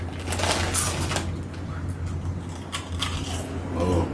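Crunchy onion-ring snacks being bitten and chewed, with the foil snack bag crinkling, in bursts of short crackles. A brief hum-like vocal sound comes near the end.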